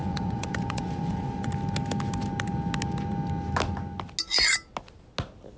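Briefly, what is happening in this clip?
Foley-style room sound.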